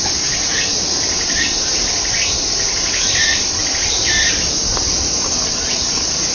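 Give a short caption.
Cicadas in summer woodland.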